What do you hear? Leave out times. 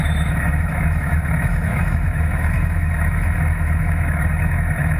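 2011 Yamaha R1's crossplane inline-four engine idling steadily.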